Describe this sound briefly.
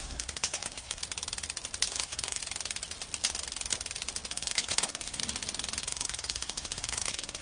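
2009 Specialized Hardrock mountain bike's chain running over the rear cassette and through the rear derailleur as the cranks are turned: a dense, rapid rattle of ticks and clicks. The drivetrain is a little noisy, the chain worn, with the shifting a bit rough on the top sprocket.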